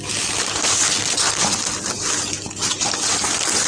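Rustling and crinkling of a nylon backpack being handled and turned over in the hands, a steady run of small crackles.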